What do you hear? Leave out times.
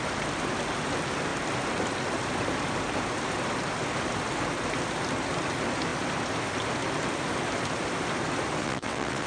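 Steady rain falling on garden foliage and wet ground, an even hiss that does not let up.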